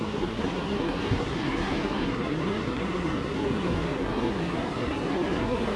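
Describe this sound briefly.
Ocean surf washing up a sandy beach: a steady rush of breaking waves and foaming backwash.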